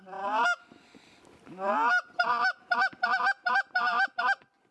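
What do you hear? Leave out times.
A hunter's goose call blown hard, giving a string of loud honks with the cracking break of a goose's note.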